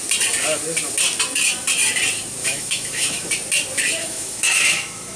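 Long metal ladle scraping and clanking against a large wok as noodles are stir-fried, in irregular sharp strikes every few tenths of a second over a steady hiss of frying; the loudest clank comes near the end.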